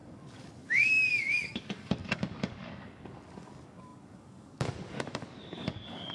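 Aerial fireworks going off: a short wavering whistle about a second in, then a quick string of sharp cracks. A loud bang comes a little before five seconds, followed by more cracks and a long whistle slowly falling in pitch.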